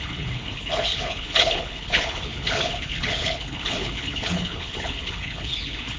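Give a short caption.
Hand-milking.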